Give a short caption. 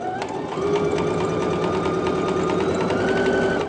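Computerized sewing machine stitching at high speed.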